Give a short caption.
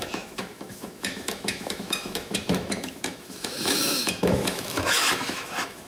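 A toddler's hands slapping and patting a plastic high-chair tray: an irregular string of knocks and taps.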